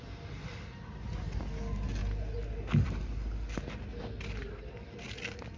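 Low wind rumble on the microphone with faint footsteps on a concrete rooftop, and a short low vocal sound about two and a half seconds in.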